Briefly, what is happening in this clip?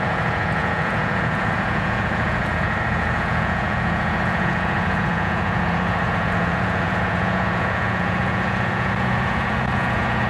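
Leyland double-decker bus's diesel engine running under way, heard from inside the lower saloon, with a steady whine over the engine note.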